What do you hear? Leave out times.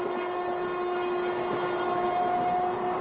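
Indian Railways express train running fast through a station: steady rumble and wheel clatter of the coaches.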